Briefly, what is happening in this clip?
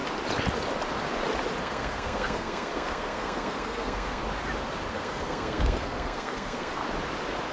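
River water rushing steadily.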